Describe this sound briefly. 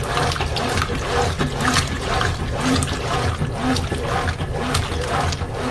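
Brastemp Ative BWL11 top-loading washing machine in its wash cycle: the agitator churns the clothes back and forth in soapy water, a steady sloshing with an even, repeating rhythm.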